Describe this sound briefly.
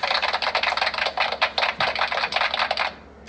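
Applause.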